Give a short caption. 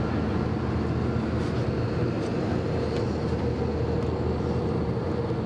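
Steady cabin noise inside a jet airliner: the rumble of the turbofan engines and rushing air, with a faint steady hum on top.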